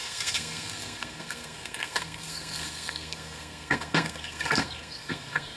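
Scattered metal knocks and clicks of a wheel and tire being hung on the hub's wheel-spacer studs and its lug nuts started by hand, with a cluster of sharper knocks a little past the middle.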